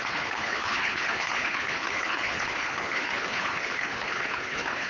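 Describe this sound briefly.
Applause.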